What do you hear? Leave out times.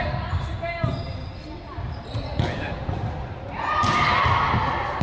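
Volleyball being struck by hand during a rally in a large sports hall.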